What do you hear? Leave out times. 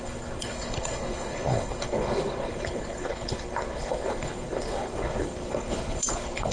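Spoons and dishes clinking against bowls at a meal table, with soft handling noise between. A few sharp clinks stand out.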